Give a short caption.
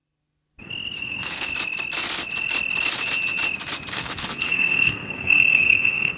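Insects chirping.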